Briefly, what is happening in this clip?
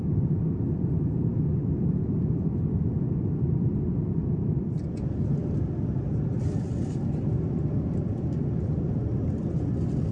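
Steady low rumble inside the cabin of a Boeing 787-9 airliner, the noise of the aircraft's engines and motion heard through the fuselage.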